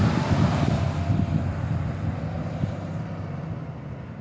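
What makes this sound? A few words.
bus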